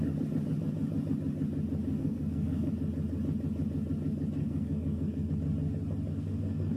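An engine idling: a steady low rumble.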